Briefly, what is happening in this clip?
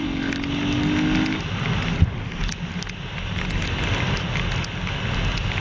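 Enduro motorcycle engines revving and running at speed, under heavy wind rush on the camera microphone. The engine note rises and falls in several spells.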